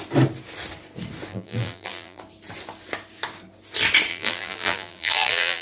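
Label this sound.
embroidery machine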